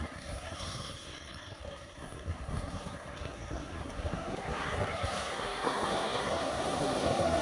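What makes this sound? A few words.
wind and surf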